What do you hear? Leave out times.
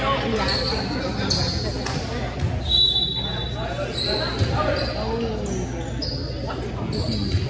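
Indoor volleyball play.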